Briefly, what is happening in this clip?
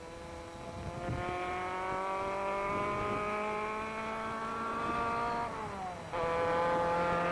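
Racing sports car engine accelerating hard, its pitch climbing steadily.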